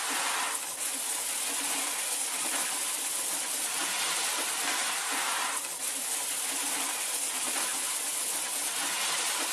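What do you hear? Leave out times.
Coins pouring and clinking in a dense, continuous cascade.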